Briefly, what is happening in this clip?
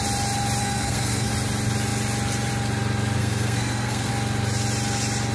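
Pressure washer running: a steady motor-and-pump hum with a constant whine under the hiss of the lance's water jet spraying concrete and brick.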